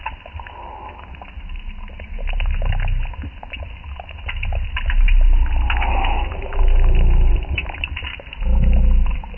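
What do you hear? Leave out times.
Wood fire crackling under a clay pot of bean stew, with the stew simmering, and several louder low rumbles coming and going.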